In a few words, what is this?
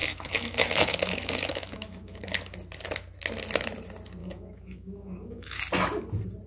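snack wrapper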